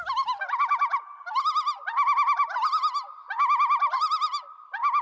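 A bird calling: a fast, wavering call repeated in short phrases of under a second each.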